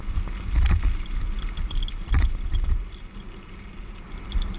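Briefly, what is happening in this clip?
Mountain bike rolling fast down a loose gravel road, heard from a camera on the rider: steady wind rumble on the microphone, crunch of tyres on gravel and constant small rattles from the bumps.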